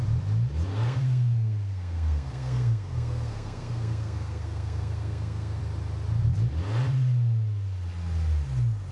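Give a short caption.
2017 Honda Civic exhaust through aftermarket Carven TR mufflers with burnt tips, the engine revved in short blips again and again, each rising and falling in pitch.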